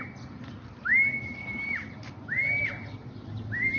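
A pigeon fancier whistling to call a returning racing pigeon down to the loft: a string of repeated whistled notes, a bit over one a second, each sliding up, holding a high pitch, then dropping off sharply.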